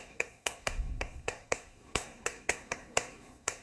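Chalk writing on a chalkboard: a quick run of short, sharp taps and clicks, about four a second at uneven spacing, as each character is written stroke by stroke.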